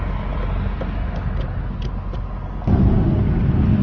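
Plastic spout being fitted onto a red jerry can: a few small, sharp plastic clicks over a steady low rumble. About three seconds in, a much louder low rumble cuts in suddenly.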